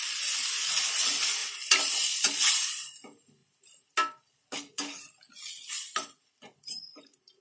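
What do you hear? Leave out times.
Tomato-onion masala sizzling in a steel kadai as water is added.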